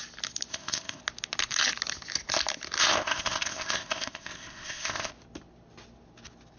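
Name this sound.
card pack wrapper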